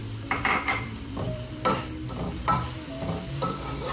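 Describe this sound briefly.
Metal spatula stirring and scraping chicken and vegetables around a wok as they sizzle over the gas flame.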